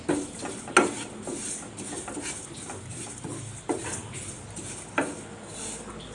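Wooden spatula stirring and scraping sesame seeds around a dry black pan, a continuous rasping shuffle of seeds on the pan surface. A few sharper knocks of the spatula against the pan come about one, four and five seconds in. The seeds are being dry-roasted over a low flame until they turn brown.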